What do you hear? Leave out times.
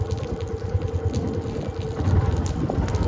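Motorcycle engine idling at a standstill, with wind buffeting the microphone.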